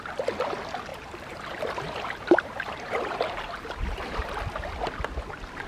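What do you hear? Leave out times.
Small waves lapping and sloshing against a rock lakeshore.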